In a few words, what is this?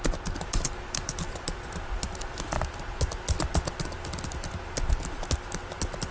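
tapping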